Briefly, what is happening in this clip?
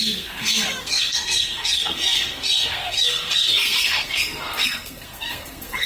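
Parrots chirping.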